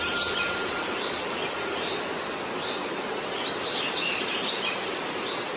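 Steady background hiss, with faint bird chirps high up.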